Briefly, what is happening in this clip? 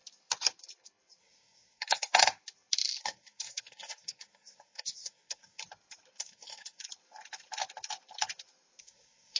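Irregular light clicks and taps of a screwdriver turning out screws from a plastic laptop bottom case, with small knocks of hands and screws against the case.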